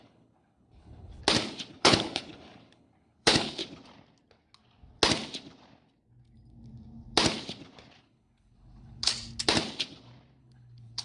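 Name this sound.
rifle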